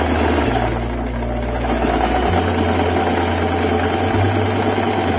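Singer electric sewing machine running steadily as it stitches fabric, stopping right at the end.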